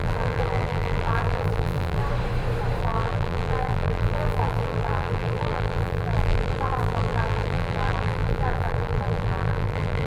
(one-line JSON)
{"title": "鼓山區龍水里, Kaohsiung City - Inside the train", "date": "2014-05-15 10:45:00", "description": "From Kaohsiung Station to Zuoying Station, This route will change in the future as the Mass Transit Railway", "latitude": "22.65", "longitude": "120.28", "altitude": "6", "timezone": "Asia/Taipei"}